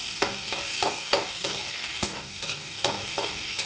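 Chopped onions sizzling in hot oil in a kadai, with a spatula scraping and knocking against the pan about three times a second as they are stirred, one knock near the middle louder than the rest. The onions are in the early stage of frying.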